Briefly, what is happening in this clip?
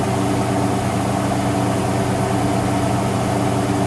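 Electrolux LFE10 front-load washing machine running with a steady, even hum during its rinse stages.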